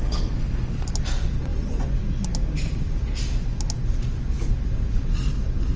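Scattered clicks of a computer mouse and keyboard at irregular intervals, some in quick pairs, over a steady low hum.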